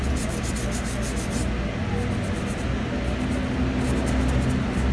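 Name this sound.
toothbrush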